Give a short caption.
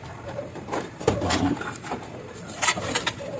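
Light clicks and knocks of a screwdriver and the aircon's metal control box being handled during rewiring.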